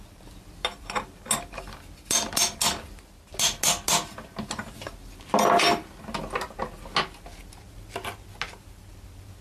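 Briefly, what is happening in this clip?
Metal clinks, knocks and rubbing from the VANOS hub, its bearings and steel hand tools being handled in a bench vise.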